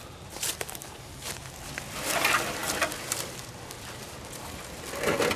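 Rustling and scraping of a rusted corrugated iron sheet being lifted off dry grass and leaf litter, among scattered light clicks and crackles of dry leaves; the densest scraping comes about two to three seconds in.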